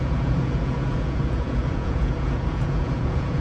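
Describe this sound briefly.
Steady low drone and rumble of a moving vehicle, with a constant low hum and no breaks.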